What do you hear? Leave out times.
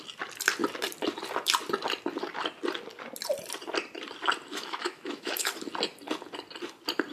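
Close-miked eating: a steady run of crunching bites and chewing, irregular and dense.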